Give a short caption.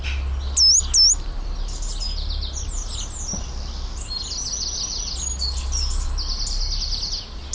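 Garden songbirds, tits among them, calling and singing.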